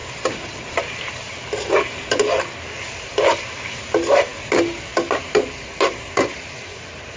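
A metal spoon stirring shrimp and onions sautéing in oil in a nonstick pot, clinking and scraping against the pan in irregular strokes, the loudest about five seconds in. A faint steady sizzle runs underneath.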